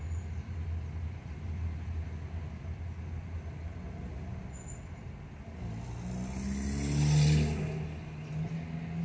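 Car driving, a steady low engine and road hum, then about six seconds in the engine note climbs as the car accelerates, with a louder rush of noise peaking a little after that before the engine settles into a steady higher note.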